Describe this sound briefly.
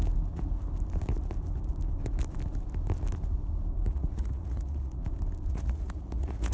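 Steady road and engine rumble inside a moving taxi's cabin, with scattered small clicks and rattles.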